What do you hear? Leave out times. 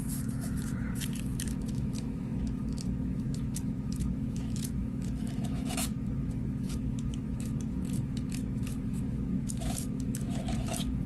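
Metal palette knife scraping modeling paste across a plastic stencil: faint, scattered short scrapes and taps.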